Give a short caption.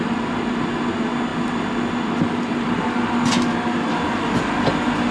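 Steady electrical hum of a running induction heater unit.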